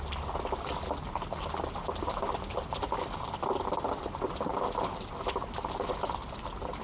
Court-St.-Étienne, Belgique - Sad rain
A sad rain is falling on this abandoned building. Drops fall onto garbages. This was a so sad land... Today, this abandoned building is demolished.